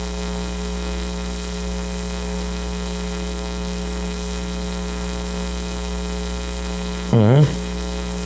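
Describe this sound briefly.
Steady electrical hum with a stack of overtones, unchanging throughout.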